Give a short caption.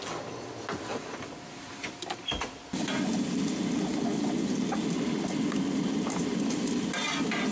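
A kitchen knife chopping an onion on a wooden board.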